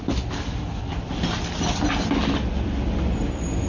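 Rummaging through a crate of papers and sleeves: scattered rustling and a few sharp knocks as items are handled, over a low steady rumble.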